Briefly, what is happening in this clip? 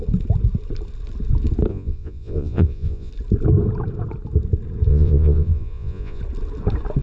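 Underwater sound picked up by a camera in a waterproof housing: a muffled low rumble of moving water with irregular clicks and knocks.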